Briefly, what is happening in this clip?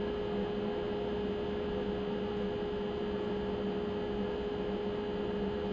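An electric woodshop machine runs steadily with a strong hum.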